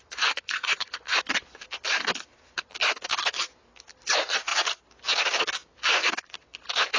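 Adhesive tape pulled off its roll in many quick, irregular rasping strips as it is wound around the joint of a steel pipe and a hair dryer.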